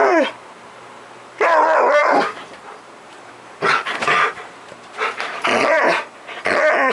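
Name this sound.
dog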